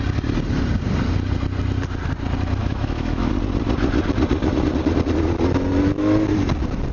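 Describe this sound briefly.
Suzuki GSX-R1000 sport bike's inline-four engine running under way, heard from the rider's seat.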